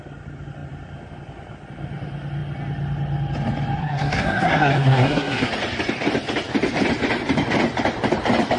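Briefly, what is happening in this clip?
Express passenger train passing close by on a steel-girder railway bridge. The diesel-electric locomotive's engine swells as it approaches, and its pitch drops as it goes past.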